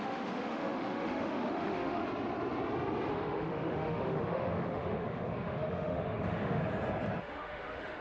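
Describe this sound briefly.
A formation of F-15J fighter jets flying past with loud jet-engine noise.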